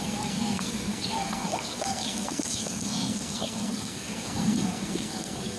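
Reedy-pond ambience: small birds chirping over and over in short, high, falling notes, with soft low calls from water animals and a few sharp clicks. A cow's moo ends just at the start.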